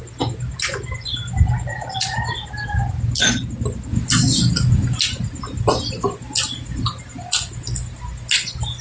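Close-up mouth sounds of chewing braised pork leg: sharp, wet smacks and clicks at irregular intervals, about one a second, over a low steady hum.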